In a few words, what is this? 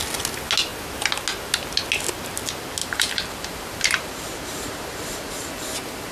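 sandpaper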